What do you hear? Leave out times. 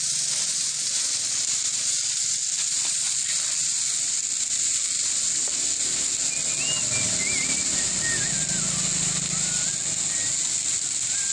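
Oil sizzling in a wide steel wok: an egg frying with crackling spatter.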